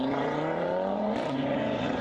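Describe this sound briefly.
Mercedes-AMG GT R Pro's twin-turbo 4.0-litre V8 through an aftermarket Fi exhaust, accelerating hard. The revs climb, fall back at each gear change and climb again, with short sharp cracks now and then.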